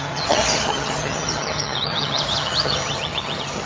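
Small birds chirping and singing in quick repeated notes, with a rapid run of trilled sweeps in the middle, over steady outdoor background noise. A short, louder call dropping in pitch sounds about half a second in.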